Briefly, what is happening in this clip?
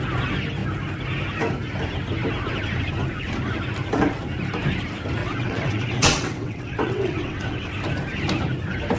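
A cage of young Japanese quail keeping up a continuous chorus of small calls and chirps, broken by a few sharp knocks.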